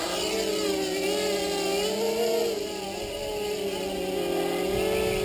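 Gartt Pluto 250 quadcopter's electric motors and propellers spinning up and whining, the pitch wavering up and down as the quad lurches about. The uploader says a motor mount screw had fallen out, which sent the quad out of control. A low rumble joins in near the end.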